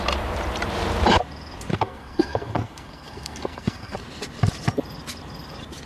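A steady hum with faint scraping during the first second and a half, then it cuts off; after that, scattered light clicks and knocks of wooden scooter parts being handled and fitted on a wooden workbench, with an insect chirping in short repeated calls in the background.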